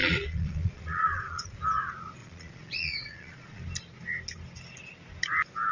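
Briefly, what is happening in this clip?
Crows cawing.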